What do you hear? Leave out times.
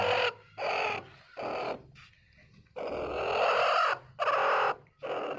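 Broody Aseel hen sitting on her eggs, giving about a dozen short, noisy protesting calls in quick succession.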